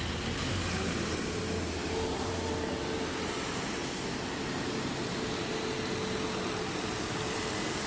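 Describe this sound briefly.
Road traffic: a steady wash of passing cars with a continuous engine hum.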